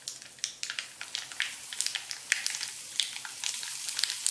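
Hot gingelly (sesame) oil tempering with mustard seeds, crackling with many sharp pops. It sizzles as it is poured over the salted, spiced star gooseberries in a steel bowl, the crackling growing denser and the hiss thicker through the pour.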